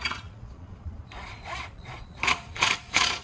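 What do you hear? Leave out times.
A cordless drill turning a scissor jack's lead screw under a load, raising the vehicle. First come a few short clicks and brief starts as the drill is fitted and tried.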